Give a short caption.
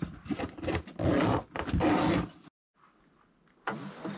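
Rustling and knocking of gear being packed into a backpack, with a few sharp clicks. After a brief silence comes a steady run of crunching footsteps in snow.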